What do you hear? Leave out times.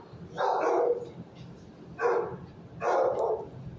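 A dog barking, about six loud, short barks at uneven intervals; the napping dog in view is not the one barking.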